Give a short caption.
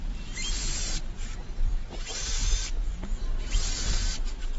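Cordless drill running in about six short bursts, drilling pilot holes into a wooden board.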